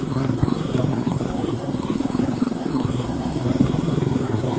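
A pack of hunting dogs barking and baying all at once in a dense, unbroken chorus.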